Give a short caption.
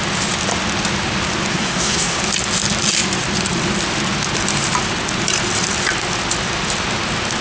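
Kindling fire of thin dry twigs crackling, with sharp irregular pops and snaps over a steady hiss.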